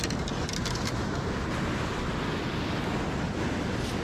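Steady low rumble of wind buffeting the microphone, with surf breaking on the beach underneath.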